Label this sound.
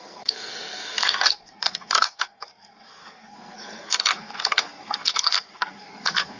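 rifle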